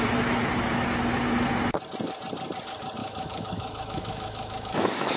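Diesel engines of heavy construction machinery, a mobile crane and a tracked excavator, running steadily with a humming tone. The sound changes abruptly about two seconds in, dropping quieter with a higher hum, and again about four and a half seconds in, turning noisier.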